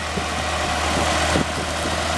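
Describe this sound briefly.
Diesel engine of a Case IH tractor running steadily while pulling a slurry tanker across a field.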